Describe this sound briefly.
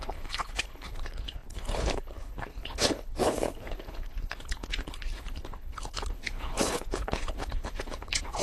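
Close-miked slurping and chewing of noodles from a bowl of soup, in short irregular bursts.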